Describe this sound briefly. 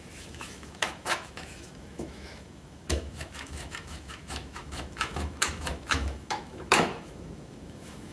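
Pine boards being handled on a wooden workbench, with rubbing and light knocks of wood on wood.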